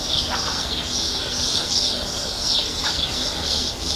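Many small birds chirping at once in a dense, continuous chorus, over a steady low background rumble.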